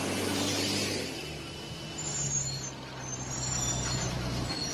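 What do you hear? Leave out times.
Heavy military trucks and armoured vehicles in a convoy, diesel engines running as they roll past.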